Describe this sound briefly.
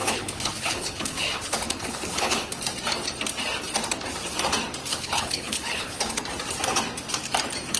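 Automatic two-pin power cord plug assembly machine running: a continuous rapid clatter of mechanical clicks and knocks over a steady low hum.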